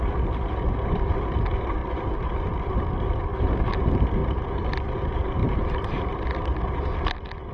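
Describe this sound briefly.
Wind buffeting a bicycle-mounted camera's microphone while riding, with tyre noise from the pavement and frequent short clicks and rattles.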